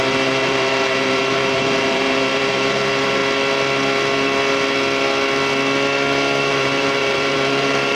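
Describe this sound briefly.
1987 Johnson 6 hp two-stroke twin outboard running under way.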